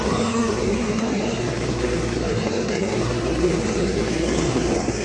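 Diesel engine of a Case 770EX backhoe loader running under load while the machine works to free a water tanker stuck in mud, its engine note shifting up and down a few times. Other heavy engines run alongside it.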